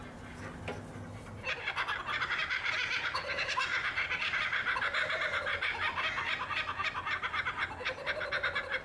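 A laughing kookaburra calling: from about one and a half seconds in, a long, loud run of its rapid cackling laugh that keeps going. Before it, a drill press motor hums steadily.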